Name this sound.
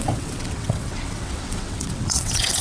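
pouring water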